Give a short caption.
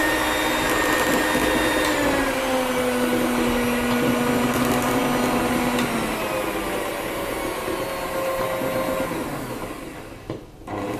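Electric hand mixer running with its beaters in a bowl, a steady motor whine.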